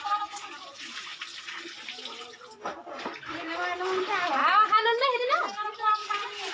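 Water running from a tanker's taps into buckets and pots, under several people's voices talking over one another; the voices are loudest about four seconds in.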